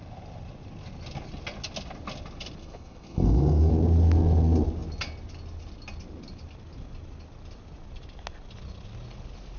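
Homemade tractor's old Dacia four-cylinder petrol engine running steadily, with scattered light clicks and rattles. About three seconds in, a much louder steady low drone starts suddenly and cuts off a second and a half later.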